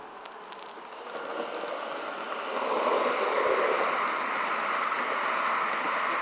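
Model train running past on the layout's track, its motor and wheels making a steady running noise that grows louder over the first three seconds as it comes close, then holds steady as the coaches pass.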